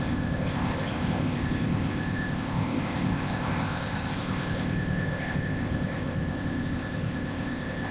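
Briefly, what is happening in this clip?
Small Kubota tractor's engine running steadily while its front-mounted snowblower throws snow, heard from inside the cab, with a steady high whine over the engine.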